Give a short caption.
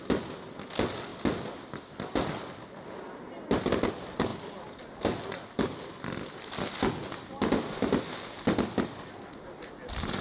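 Fireworks display: aerial shells bursting in an irregular run of sharp bangs, several close together at times, over a constant crackling hiss from the burning stars.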